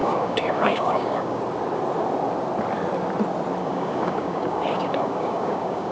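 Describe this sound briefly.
Hushed outdoor scene: a steady background hiss with scattered short rustles and clicks, and faint hushed voices.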